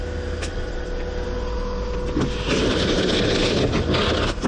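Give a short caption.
An engine running steadily with a low hum and a constant whine.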